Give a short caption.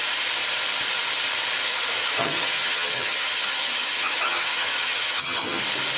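Chicken pieces frying in hot oil in a metal pot, giving a steady, even sizzle.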